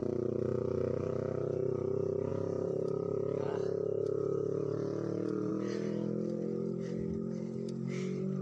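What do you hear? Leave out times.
Motorcycle engine climbing a hill.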